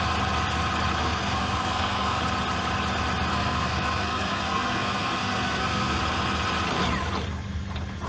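An engine idling steadily. It drops away about seven seconds in to a quieter hum, and a few short, sharp sounds follow near the end.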